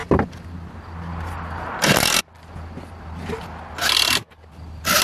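Three short scrapes, about half a second each, of a level and a wooden batten rubbing against rough-sawn board siding as the batten is slid into line and levelled, over a low steady hum.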